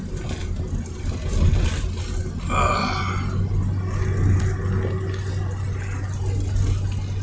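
A vehicle's engine running steadily, a constant low hum heard from inside the cab. A brief pitched sound comes about two and a half seconds in.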